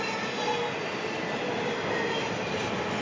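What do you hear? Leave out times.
Double-stack intermodal container cars rolling past close by: a steady, loud rumble and clatter of steel wheels on the rails, with a couple of sharp clicks.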